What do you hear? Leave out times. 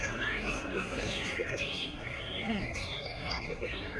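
White-rumped shamas singing in competition: a continuous, overlapping stream of rapid whistles, trills and glides from several caged birds at once, with the crowd's voices murmuring underneath.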